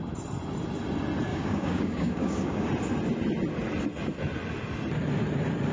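Diesel-hauled passenger train passing close by: a steady heavy rumble of wheels on the rails with a few sharp clacks from the rail joints. The sound shifts about five seconds in as a second passing train takes over.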